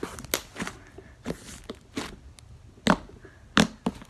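Thick Model Magic slime being squeezed and stretched in the hands, giving irregular sharp pops and clicks, about two a second.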